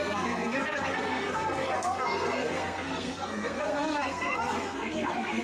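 People's voices talking over one another, with no clear words, over a steady low hum.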